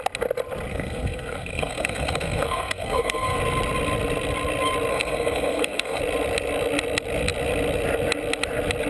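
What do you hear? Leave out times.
Mountain bike rolling downhill: wind buffeting the bike-mounted mic and the knobby tyre running over the dirt trail, with scattered clicks and rattles from the bike.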